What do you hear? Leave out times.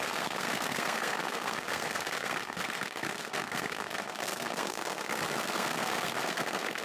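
Strings of firecrackers burning on the ground.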